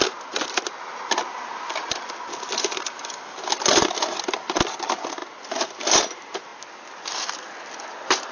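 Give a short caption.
Plastic bags and belongings being rummaged through close by, crinkling and rustling in irregular bursts with a few sharp knocks and clicks.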